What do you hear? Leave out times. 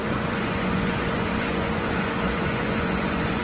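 HDPE raffia tape stretching line running: a steady machine drone of motors and rollers, with a constant hum and a thin high whine.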